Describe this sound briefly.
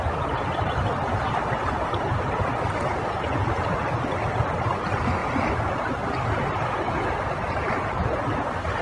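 Steady rushing of a wide, fast-flowing river current.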